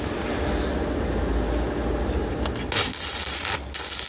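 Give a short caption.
Electric arc welding on steel plate.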